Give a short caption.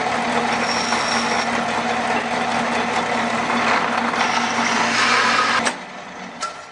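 Drill press running with a steady motor hum as its bit cuts into plywood.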